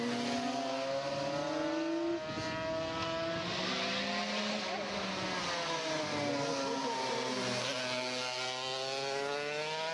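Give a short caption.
Vintage racing motorcycle engines revving hard, more than one at a time. Their pitch drops as they slow for the bend and climbs again as they accelerate through the gears.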